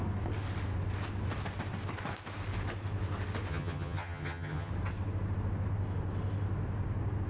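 A plastic bubble-wrap bag crinkling and crackling as a part is unwrapped from it. There are sharper crackles about two and four seconds in, over a steady low hum.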